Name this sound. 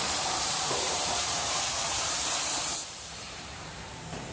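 plasma cutter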